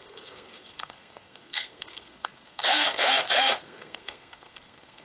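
Light clicks of bits and accessories being handled, then, about three seconds in, a Parkside cordless impact driver's motor run three times in quick short bursts, each whir rising and falling in pitch as it spins up and stops.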